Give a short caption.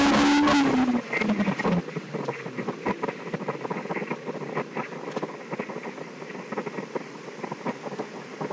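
Turbocharged Honda S2000's 2.0-litre four-cylinder engine pulling hard near redline at wide-open throttle, its revs falling as the throttle is closed.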